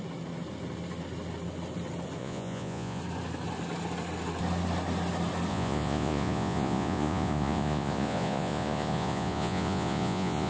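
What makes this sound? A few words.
combine harvester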